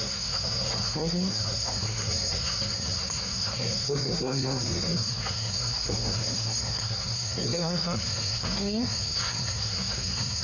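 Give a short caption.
Steady, high-pitched chorus of insects droning without a break, with faint ticks at regular intervals.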